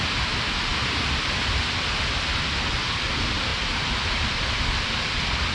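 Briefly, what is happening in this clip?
A steady, even hiss of outdoor background noise with a faint low rumble and no distinct events.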